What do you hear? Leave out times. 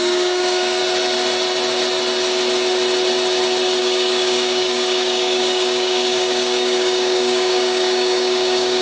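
Electric pressure washer's motor and pump running with a steady whine and the hiss of its spray.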